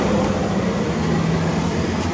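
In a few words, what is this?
engine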